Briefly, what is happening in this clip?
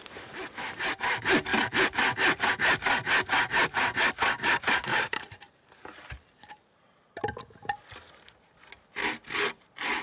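Frame saw cutting through a log in fast, even back-and-forth strokes.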